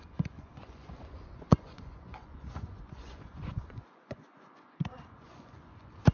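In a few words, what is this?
football kick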